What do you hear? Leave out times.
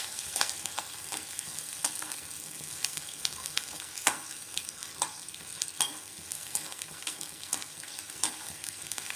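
Chopped onion and curry leaves sizzling in hot oil in a kadai, stirred with a metal slotted spatula that clicks and scrapes against the pan.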